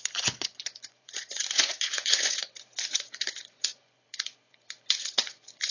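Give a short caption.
Foil Magic: The Gathering booster pack wrapper crinkling and tearing as it is handled and opened, in several irregular bursts of crackling.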